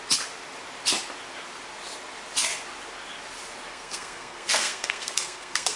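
A white golden retriever at rough play gives a few short, sharp puffs of breath about a second apart. Near the end comes a quick run of clicks as it scrambles up and off across the wooden floor.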